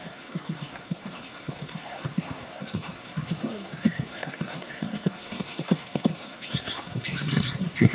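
Hoofbeats of a horse cantering on grass turf: a steady run of soft, low thuds several times a second. High chirping comes in near the end.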